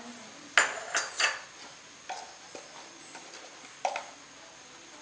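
Steel spoons clinking and tapping against steel bowls and small kitchen containers: a handful of scattered, separate clinks, the loudest about half a second in, with the last about four seconds in.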